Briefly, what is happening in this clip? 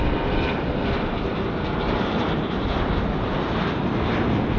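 Turbofan engines of a climbing Boeing 717 rumbling, with a whine that slides down in pitch as the jet passes and climbs away.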